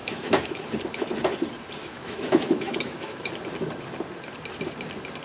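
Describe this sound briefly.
Palette knife working oil paint: faint, scattered light scrapes and clicks of the blade mixing paint on a wooden palette and spreading it on a board.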